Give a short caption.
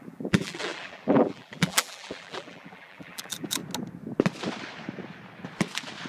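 Gunfire on a busy outdoor shooting range: shots from several guns at irregular intervals, some close and loud with echoing tails, others fainter.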